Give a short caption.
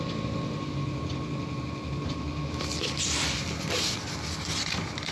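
Magazine pages turned by hand.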